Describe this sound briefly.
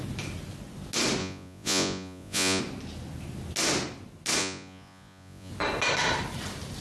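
Hand mallet striking at a patient's heel in a percussive heel-spur treatment: about nine sharp blows in groups of two or three, each with a short ringing decay, the last one weaker.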